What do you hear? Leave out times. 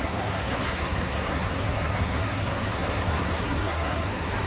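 SHANTUI DH17C2 bulldozer's diesel engine running steadily under load as it pushes sand and rock.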